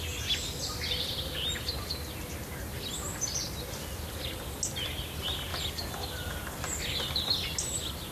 amb - outdoor nature birds
ambiance, ambience, birds, field-recording, galiza, nature